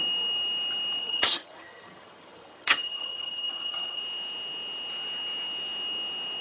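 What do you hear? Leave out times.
Water-level alarm on an HHO generator's control box sounding one steady high-pitched tone, the sign that the bubblers hold no water.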